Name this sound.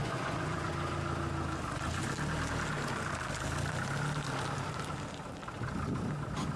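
car engine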